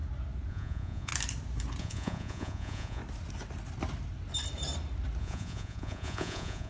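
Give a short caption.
Unboxing handling noise: a few sharp knocks as a plastic phone clip and a cardboard box are handled and set on a stone surface.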